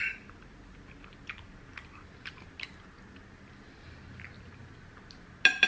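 Metal fork scraping a ceramic plate with a short squeal, then faint clicks of someone chewing. Near the end come three short, loud, high squeaks in quick succession.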